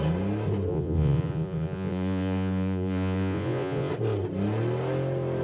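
Buick Regal engine revved with the accelerator pedal, heard from the driver's seat. The pitch climbs over about two seconds, dips about four seconds in, rises again and drops back near the end. The engine runs with the computer's ground plate freshly scraped clean of corrosion, which the owner believed had kept it from starting.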